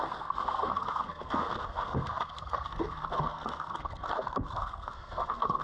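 Hooked kahawai thrashing at the surface beside a kayak, with irregular splashing and gurgling water against the hull.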